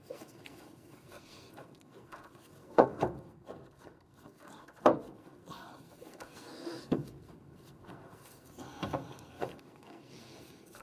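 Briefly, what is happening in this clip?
Car radiator being worked loose and lifted out of the engine bay.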